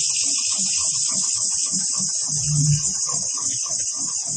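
Heavy-duty programmable pattern sewing machine stitching through thick polyester webbing, its needle mechanism knocking in a quick, even beat. A steady hiss of compressed air from the needle-cooler nozzle runs under it.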